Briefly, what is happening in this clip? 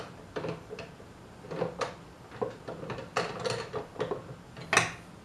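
Irregular light clicks and knocks as a wooden bowl is handled and seated against the jaws and rubber stops of a homemade MDF Cole-jaw plate on a stopped lathe.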